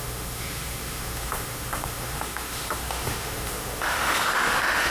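Table tennis rally: the ball clicks sharply off paddles and table about six times in quick succession. Spectators start applauding about four seconds in as the point is won.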